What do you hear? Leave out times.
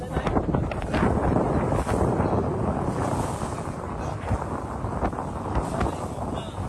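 Boat under way at sea: a steady engine rumble and rushing water, with wind buffeting the microphone in gusts.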